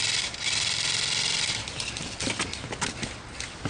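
Airsoft electric rifle firing full-auto bursts: a fast mechanical rattle that breaks off about half a second in, resumes for about a second, then stops, followed by scattered sharp clicks and knocks.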